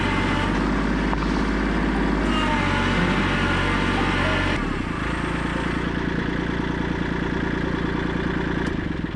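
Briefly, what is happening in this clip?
Kubota compact tractor's diesel engine running under way as the tractor is driven.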